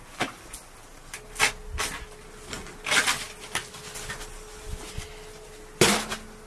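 Thin lavash dough being tossed and slapped from hand to hand, soft slaps about two a second. Then a few thumps as the sheet is laid and stretched over a cloth-covered baking cushion, the loudest near the end.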